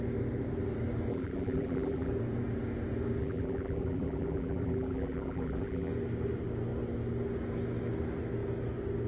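Steady outdoor seaside ambience: a continuous low hum and rumble, with a faint, short, high chirp repeating every few seconds.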